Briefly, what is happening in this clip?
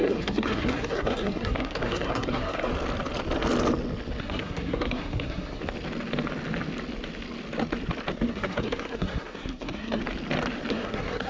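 Mountain bike descending a rocky trail: tyres crunching over loose rock and gravel, with a steady rush of riding noise and frequent clicks and rattles from the bike.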